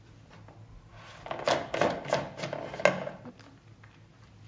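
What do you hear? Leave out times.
Dishes and tea things being handled on a kitchen counter.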